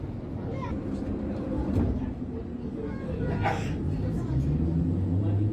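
Prague tram running along its rails, heard from inside: a steady low motor and wheel noise with a sharp click about one and a half seconds in, under indistinct voices of people on board.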